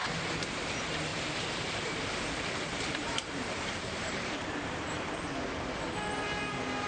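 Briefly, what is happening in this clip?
Busy road traffic running steadily, with car horns honking.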